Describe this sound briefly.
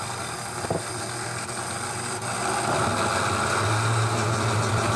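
A few light clicks of the control buttons.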